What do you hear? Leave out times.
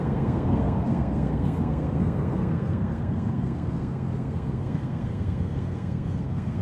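Steady low rumble of a boat's engine over water, mixed with wind noise.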